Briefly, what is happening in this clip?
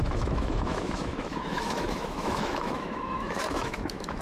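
Mountain bike riding down a rough, rocky trail: tyres bumping and clattering irregularly over stones and the bike rattling, with wind rumbling on the microphone.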